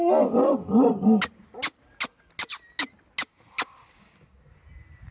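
German Shepherd dog growling and snarling for about a second and a half, then giving about eight short, sharp barks.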